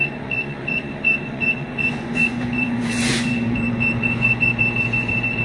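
Multi-Fields EMF meter's alarm beeping in short, high, same-pitched beeps, about three a second, coming faster in the second half as the meter is brought close to a running microwave oven and reads in its extreme range. The running microwave oven hums low and steady underneath, with a brief rustle about halfway through.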